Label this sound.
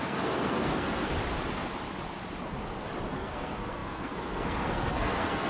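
waves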